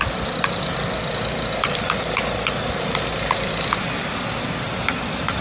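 Light metallic clinks, about a dozen, spaced irregularly over a steady low background noise, after a brief sharp sound at the very start.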